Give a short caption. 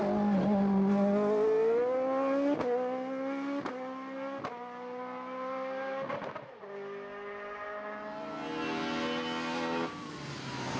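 Hillclimb race car engines at full throttle, one car after another: first an Opel Kadett.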